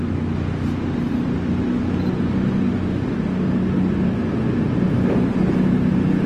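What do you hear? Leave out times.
CrossCountry Voyager diesel multiple unit running in along the platform, its underfloor diesel engines humming.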